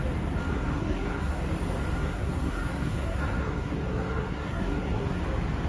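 Heavy diesel mining machinery, a Cat 6020 hydraulic shovel loading a coal haul truck, running with a steady low rumble. A backup alarm beeps about one and a half times a second and stops about four and a half seconds in.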